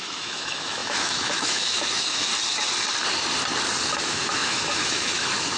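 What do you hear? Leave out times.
Bacon strips dropped into a hot stainless steel mess tin on a gas stove, sizzling as they fry.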